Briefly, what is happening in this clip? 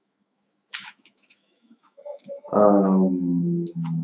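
Computer keyboard typing, scattered key clicks while a class name is entered.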